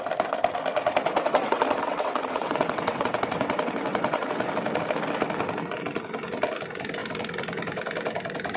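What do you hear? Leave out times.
Electric standing fan with a two-blade propeller switched on.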